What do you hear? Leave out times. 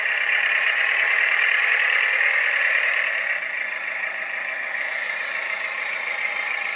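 Simulated diesel engine sound from an RC dump truck's sound module, played through its small onboard speaker, running and swelling up in pitch and volume several times as the truck is driven. A steady high whine runs underneath throughout.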